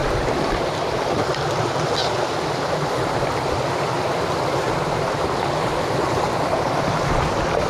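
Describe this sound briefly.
Small, rocky mountain headwater creek flowing over stones and cobbles: a steady rush of running water.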